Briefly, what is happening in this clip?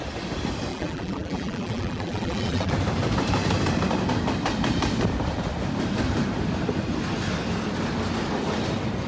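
A BNSF manifest freight train's hopper and tank cars rolling past on the near track: a loud, steady rumble of steel wheels on rail, with clickety-clack of the wheels clicking over the rail joints throughout.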